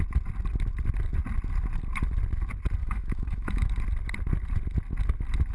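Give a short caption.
GoPro camera rattling in its housing and mount on a mountain bike riding over rough dirt singletrack: a continuous loud clatter over a heavy rumble. It is the rattle of a bike-mounted GoPro used without its small white rubber anti-rattle insert.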